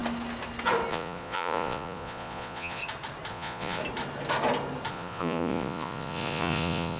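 A stopped, loaded autorack freight car gives a few short metallic creaks and squeals, with a faint low steady hum joining about halfway through.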